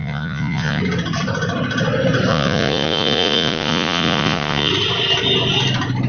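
A motor vehicle passing by. It grows louder to a peak about halfway through, then fades.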